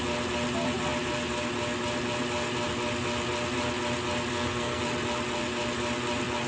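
A steady machine hum with a constant hiss, unchanging throughout, like a small motor or fan running.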